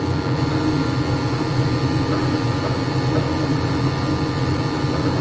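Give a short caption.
Weil-McLain gas-fired hot water boiler running, a steady burner rumble and hum with a faint high whine over it, the burner turned down on its gas valve to bring down high carbon monoxide.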